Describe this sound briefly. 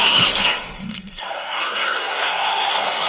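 Electric motor and geared drivetrain of an RC rock crawler truck whining, the pitch rising and falling as the throttle changes, with a few abrupt cuts between shots.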